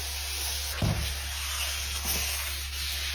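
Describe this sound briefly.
Microfibre cloth rubbing and wiping cleaning foam across a glass cooktop, in a run of uneven strokes.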